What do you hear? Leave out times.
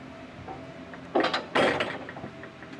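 Electric reach truck's hydraulic pump motor whining in short runs as the mast and fork carriage are worked, broken by several sharp clicks and clunks from the truck's controls and mast.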